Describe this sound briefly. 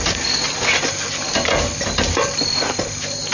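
Irregular light knocks and clicks of someone climbing an aluminium extension ladder, boots and hands meeting the metal rungs.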